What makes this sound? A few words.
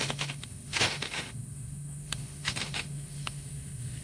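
ferro rod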